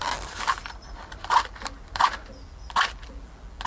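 Matches struck against the side of a matchbox four times, short sharp scrapes under a second apart starting about one and a half seconds in. They keep failing to light.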